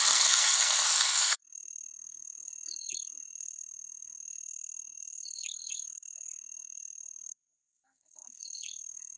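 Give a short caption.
Whole fish frying in hot oil in a wok over a wood fire.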